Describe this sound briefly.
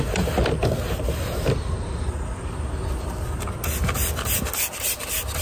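A rag rubbing and scrubbing driveway sealer spatter off vinyl siding.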